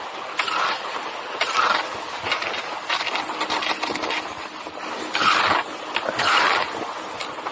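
Classic cross-country skis and poles working on groomed snow: rhythmic swishes about once a second as the skier strides, with a few sharp clicks from the pole plants.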